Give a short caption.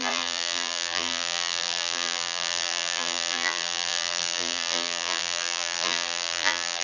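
Diced eggplant, onion and tomato sizzling steadily in hot oil in a pressure cooker while a metal ladle stirs them.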